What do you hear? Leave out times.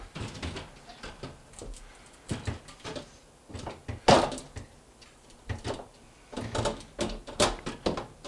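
Refrigerator shelves being slid into their tracks and set in place inside a fridge compartment: scattered clicks, knocks and clattering scrapes, coming in several bunches.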